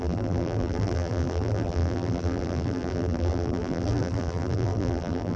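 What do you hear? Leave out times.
Keio 8000 series electric train running, heard from inside the car directly above its VVVF inverter. Steady rolling noise of wheels and traction motors.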